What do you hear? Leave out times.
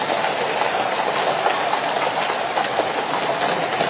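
Many horses' hooves clattering together with iron-rimmed carriage wheels rumbling on the road as a mounted procession and horse-drawn state coach pass, making a dense, continuous rattle.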